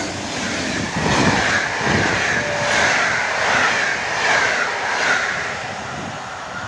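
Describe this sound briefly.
An EP07 electric locomotive hauling an InterCity passenger train passes through the station at speed.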